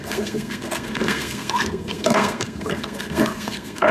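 Oracle cards being handled and shuffled: paper rustling and sliding, with a few sharper card snaps, the loudest two close together near the end.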